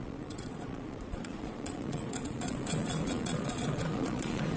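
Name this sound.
glass kettle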